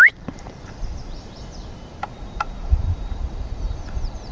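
A loud, short whistle that rises, dips and rises again, lasting about a third of a second at the very start. Then faint high chirping and two light clicks about two seconds in.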